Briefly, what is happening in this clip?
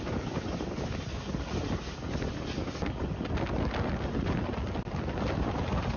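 Steady wind rush buffeting the microphone over the low rumble of a moving passenger train.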